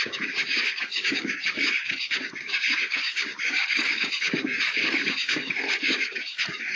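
Footsteps crunching steadily at a walking pace, about two steps a second, each step a short gritty crunch.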